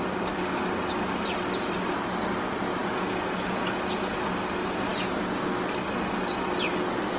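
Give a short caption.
Outdoor backyard ambience.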